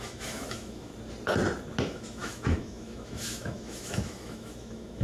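Plastic Tupperware lid being pressed down around the rim of a large plastic bowl, giving a handful of short plastic clicks and knocks, the loudest about one and a half seconds in.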